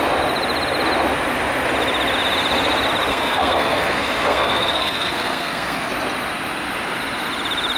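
Tarumi Railway Hymo 330 diesel railcar rumbling across a steel truss bridge, fading as it moves away, with a couple of louder knocks about midway. A short, high chirping trill repeats every second or two.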